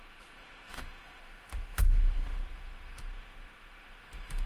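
A handful of separate keystrokes on a computer keyboard, the loudest a heavier key strike about two seconds in.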